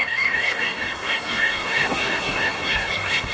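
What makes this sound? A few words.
bird flock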